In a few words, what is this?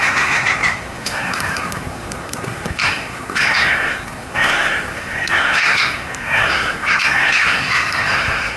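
crow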